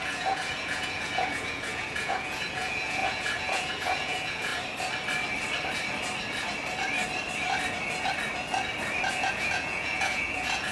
Subida Artillería, Valparaíso, Chile - Cacerolazo
grabado en valparaíso chile